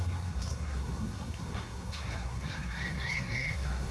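Wild birds calling: a couple of short high chirps about half a second in, then a run of calls with short gliding notes in the second half, over a steady low rumble.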